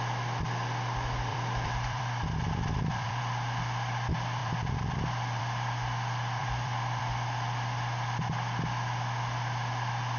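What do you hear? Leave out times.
Toshiba P300 HDWD130 3TB 7200 rpm hard drive spinning with a steady hum, its heads seeking under random read/write and file-access load.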